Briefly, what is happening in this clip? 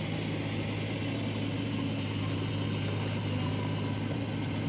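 Swaraj tractor's diesel engine running as it pulls a loaded trolley along a dirt track.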